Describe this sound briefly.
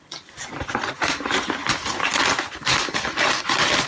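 A paper mailing envelope being torn open by hand: irregular rips and crinkles of paper.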